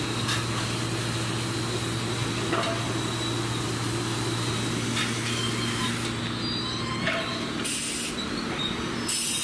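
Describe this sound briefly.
5 ft rotary veneer peeling machine running: a steady mechanical din of motors and gearboxes.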